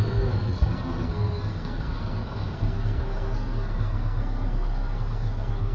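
Heavy truck's diesel engine running at low speed as the rig rolls slowly past at close range: a steady deep rumble, loudest at the start.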